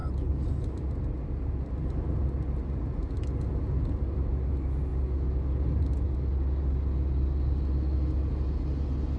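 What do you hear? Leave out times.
Car driving at highway speed, heard from inside the cabin: a steady low rumble of engine and tyres on the road.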